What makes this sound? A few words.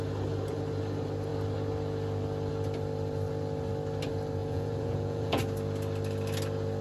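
washing machine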